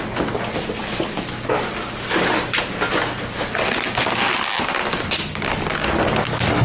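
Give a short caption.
Rustling and crinkling of groceries being carried in, with scattered knocks and clicks.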